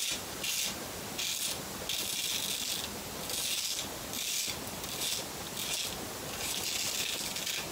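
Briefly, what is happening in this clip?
Straight razor scraping stubble through shaving lather on the chin and neck: a string of short, faint scrapes.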